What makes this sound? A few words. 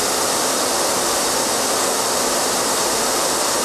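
jet aircraft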